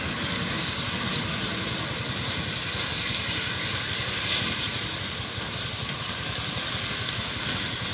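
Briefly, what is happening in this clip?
A large building fire burning steadily, with a dense crackling and a hiss over a low rumble.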